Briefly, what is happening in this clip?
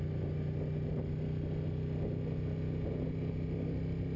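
Ducati 900FE's air-cooled V-twin engine running at cruising speed, heard from the rider's seat with wind and road noise.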